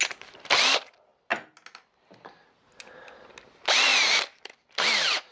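Cordless drill-driver driving 16 mm screws in three short bursts, its motor pitch rising and then falling in each, with small clicks between.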